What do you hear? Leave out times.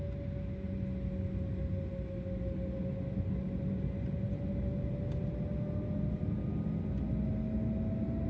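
Jet airliner's engines heard from inside the cabin while taxiing.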